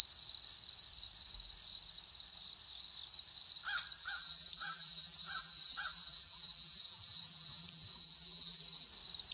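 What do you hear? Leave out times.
Insects trilling steadily in a fast, pulsing high-pitched chorus.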